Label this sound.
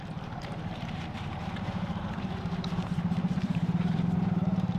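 vehicle engine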